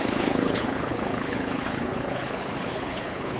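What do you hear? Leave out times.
Eurocopter EC135T2+ police helicopter running, its twin Turbomeca Arrius turboshafts and main rotor at flight power as it hovers just above the ground and settles onto its skids. A steady whine runs through it.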